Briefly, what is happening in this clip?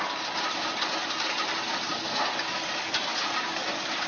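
Heizohack HM 6-300 wood chipper running steadily together with its tractor engine, chewing up brush fed in by a crane grapple, with a dense clatter of small cracks from snapping branches and twigs.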